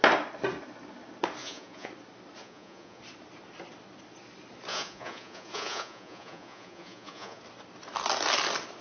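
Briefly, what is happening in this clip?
Handling sounds of kitchen knives and a foam knife case on a wooden table: scattered knocks, taps and scrapes as knives are slid into the case's slots, a strap is wrapped around it and it is set into a fabric bag.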